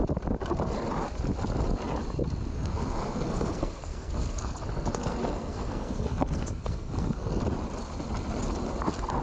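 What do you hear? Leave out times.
Mountain bike descending a dry dirt trail, heard through an action camera riding along: tyres rumbling over the ground, with a constant run of knocks and rattles from the bike and chain as it crosses bumps and roots.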